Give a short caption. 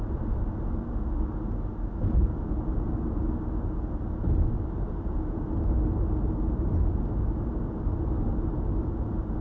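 A car driving, heard from inside the cabin through a dash cam's microphone: a steady low rumble of engine and road noise, with a few faint clicks.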